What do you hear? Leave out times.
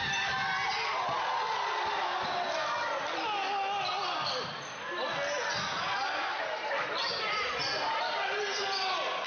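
Basketball game play in a gym: the ball bouncing on a hardwood court as players dribble, with voices calling out over it, all echoing in the hall.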